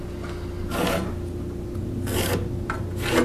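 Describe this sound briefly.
A pencil scratching layout lines on a rough timber beam along a steel framing square: three short strokes.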